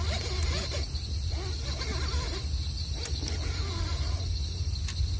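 Night insects, crickets among them, making a steady high-pitched chirring, over a low steady rumble and a few faint ticks.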